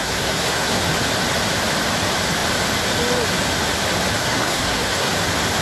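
Waterfall: a stream cascading down a rocky, wooded ravine in a steady rush of water, which cuts off suddenly near the end.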